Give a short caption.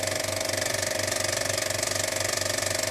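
A steady mechanical whir with a very rapid, even flutter and a held mid-pitched tone, unchanging throughout.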